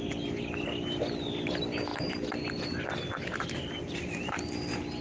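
Birds chirping, short gliding calls over a steady low hum, with a handful of sharp clicks and taps near the middle.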